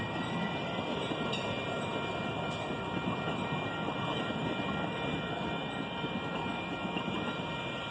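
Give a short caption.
Amtrak Pacific Surfliner bilevel passenger cars rolling past close by: a steady, continuous rumble of steel wheels on rail, with a few faint clicks.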